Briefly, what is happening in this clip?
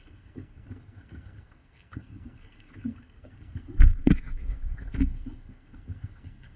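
Kayak paddling: paddle blades dipping and water lapping and splashing against the plastic hull of a Wilderness Systems Ride 135 sit-on-top fishing kayak.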